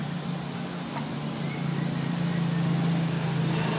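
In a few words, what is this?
hum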